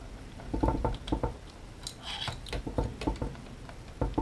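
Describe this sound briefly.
Small screws being driven into a drone's plastic undertray with a hand screwdriver, giving irregular light clicks, taps and scrapes as the screwdriver and fingers work against the plastic frame.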